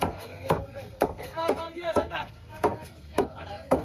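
Heavy chopping knife cutting through a yellowfin tuna into steaks and striking a wooden chopping block, a steady rhythm of about two chops a second, eight in all.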